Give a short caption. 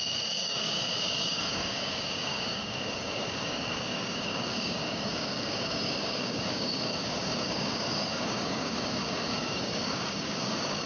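F-16 fighter jet engines running on the ground: a steady, high turbine whine made of several tones over a jet rush.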